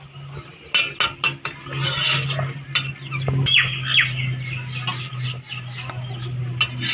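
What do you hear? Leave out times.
Tomatoes being sliced on an upright bonti blade, with the pieces dropped into a steel bowl.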